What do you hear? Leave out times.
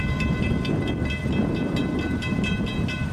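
Diesel locomotive rumbling as it approaches.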